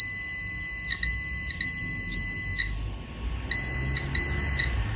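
Multimeter continuity beeper sounding a steady high beep in stretches of about half a second to a second and a half, cutting out and back in several times with a longer break past the middle. Each beep means the switch contacts are closing, joining the centre pin to an end: the serviced switch is working.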